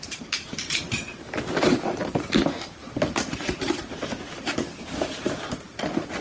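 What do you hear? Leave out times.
A cardboard headphone box being cut open and handled: irregular clicks, scrapes and rustles of card and tape.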